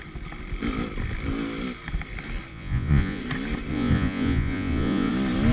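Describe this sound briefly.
Dirt bike engine being ridden on a rough trail, its revs rising and falling constantly with throttle and gear changes.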